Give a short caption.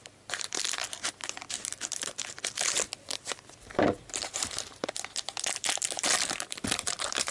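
Clear plastic bag crinkling and crackling in irregular bursts as it is opened and handled around a lump of soft foam slime.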